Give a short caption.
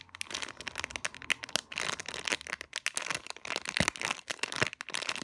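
Dense, rapid crackling from a cracking squishy, a soft foam toy built to crackle when bent, being flexed between the fingers inside its plastic bag, mixed with the bag's crinkling.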